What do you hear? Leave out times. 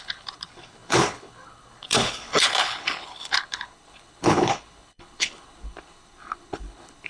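Post hole digger chopping and scooping dry, hard soil at the edge of a septic tank hole to backfill around a plastic tank.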